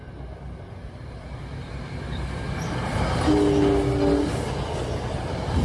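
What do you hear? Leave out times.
NJ Transit commuter train approaching and passing, sounding its horn.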